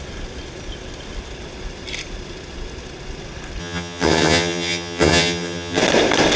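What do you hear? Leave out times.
Firecrackers going off.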